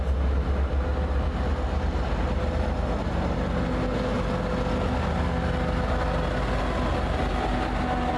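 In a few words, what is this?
train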